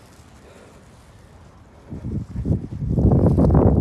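Wind buffeting the phone's microphone: a low, gusty rumble that starts about two seconds in and quickly grows loud, over a quieter steady background before it.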